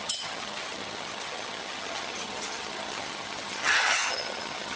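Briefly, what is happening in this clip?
Small metallic clicks and ticks of a dial indicator and its threaded adapter being handled and screwed into the timing plug hole of a Bosch VE diesel injection pump, over a steady background hum.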